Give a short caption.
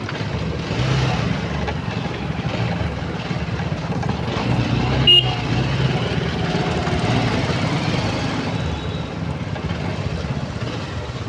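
Road traffic heard from a moving motorbike.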